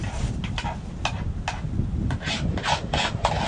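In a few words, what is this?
wind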